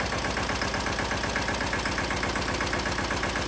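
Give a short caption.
Tractor's diesel engine running steadily while the hydraulic tipper lifts the trolley body.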